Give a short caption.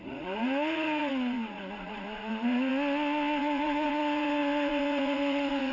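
Sport motorcycle engine under stunt riding.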